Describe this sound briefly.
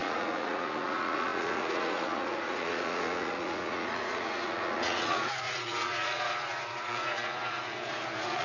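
Racing motorcycle engines at high revs as MotoGP bikes pass at speed, several at once. The engine pitch keeps rising and falling through gear changes, braking and acceleration.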